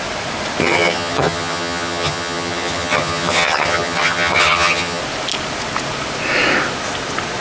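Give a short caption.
Hands handling small objects on a desk.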